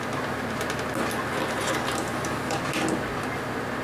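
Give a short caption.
Light clicks and taps of small plastic and metal parts being handled by hand inside an opened Asus Eee PC 701SD netbook.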